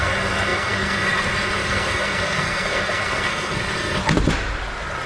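A framing nailer fires once about four seconds in, a sharp crack followed a moment later by a smaller knock, as it drives a nail into the timber framing. Under it is the steady faint wash of a creek.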